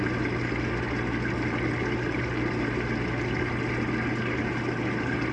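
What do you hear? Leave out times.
Avanti top-load washing machine filling: water pours in a steady stream into the soapy tub.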